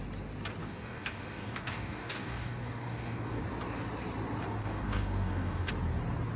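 Sharp plastic clicks, about eight spread unevenly, as an LED batten fixture is pressed and fitted into place by hand, over a steady low hum of street traffic.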